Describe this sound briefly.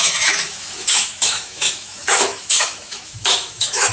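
Metal spatula scraping and knocking against a kadai as chopped green beans are stirred.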